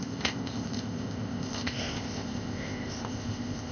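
A steady low electrical hum, with a few faint clicks in the first half-second.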